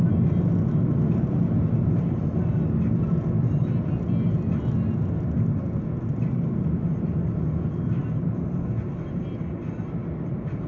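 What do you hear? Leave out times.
Steady road and engine noise of a moving car heard from inside the cabin, a low rumble throughout.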